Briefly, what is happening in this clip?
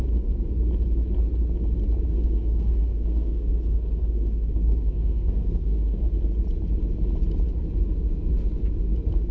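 Cabin noise of a Boeing 737-800 landing.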